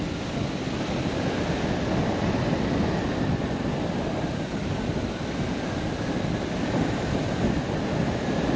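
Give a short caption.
Steady rush of air buffeting the microphone during paraglider flight.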